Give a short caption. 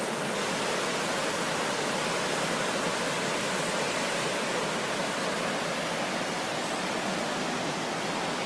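Steady rushing of the Kikuchi River in flood after torrential rain, with fast, muddy water running high through the weir.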